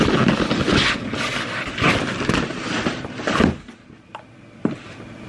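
A cardboard shipping box being handled and shifted on a countertop: rustling and scraping, with one loud thump about three seconds in, then a couple of light knocks.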